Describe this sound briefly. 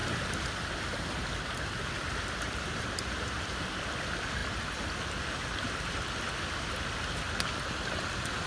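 Wood campfire burning.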